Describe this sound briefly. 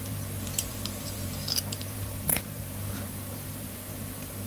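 Scattered light ticks of small tools and thread being handled while tying thread onto a lure.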